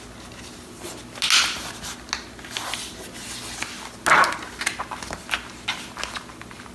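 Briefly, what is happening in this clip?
Paper inserts and a vellum sheet being handled and slid into a traveler's notebook: soft rustles and light taps.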